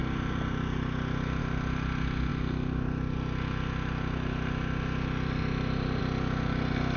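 An engine idling steadily, an even low hum that holds the same speed throughout.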